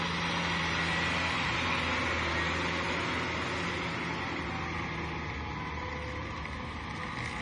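Kubota M6040SU tractor's diesel engine running steadily under load while it pulls a rotary tiller through wet paddy mud, with the churning of tyres and tiller in the mud. It fades slightly in the second half as the tractor moves away.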